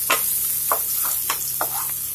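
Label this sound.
frying pan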